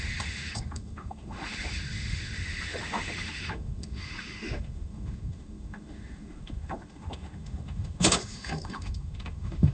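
Wind rumbling on the microphone while a spinning reel is cranked in stretches to fight a bass on the line. Scattered small clicks, and one sharp knock a little under eight and a half seconds in.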